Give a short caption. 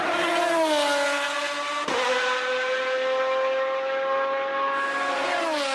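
Lamborghini Murciélago R-SV GT1's 6.5-litre V12 racing engine at full throttle.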